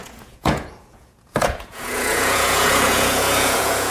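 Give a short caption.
A hand saw cuts the bottom of a wooden door casing in quick back-and-forth strokes, undercutting it so flooring can slide beneath.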